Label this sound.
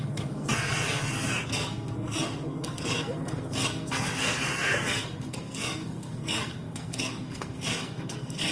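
garden hose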